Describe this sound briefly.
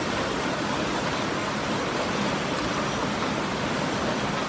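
Steady, even noise of paper cup forming machines and their cup conveying equipment running.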